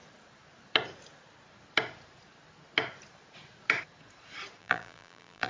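Kitchen knife slicing down through a block of tofu and tapping on a plastic cutting board: about eight sharp taps, roughly one a second, some with a soft slicing sound just before or after.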